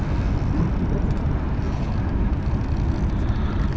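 Small boat's outboard motor idling in neutral, a steady low rumble.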